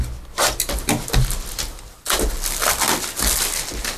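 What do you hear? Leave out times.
Crinkling plastic wrapping and cardboard handled by hands while a trading-card hobby box is opened and a wrapped pack pulled out. It comes in irregular rustling stretches.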